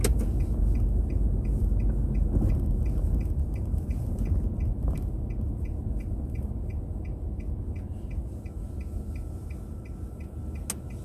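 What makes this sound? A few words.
car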